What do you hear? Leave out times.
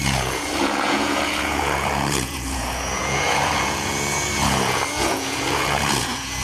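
Align T-Rex 600 electric RC helicopter flying aerobatics: the high whine of its motor and gears over the buzz of the rotor blades, rising and falling in pitch as it manoeuvres and moves about.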